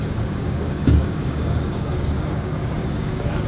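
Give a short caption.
Steady low mechanical hum of bakery equipment.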